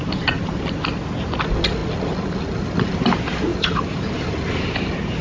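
Close-up chewing of a mouthful of tri-tip steak: soft wet mouth sounds with scattered short clicks and smacks. The sharpest click comes about three seconds in, around when the fork goes to the plate.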